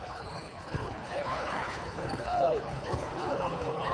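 A volleyball being struck twice during a rally, a thud about a second in and another about three seconds in, among the high-pitched calls and shouts of young players.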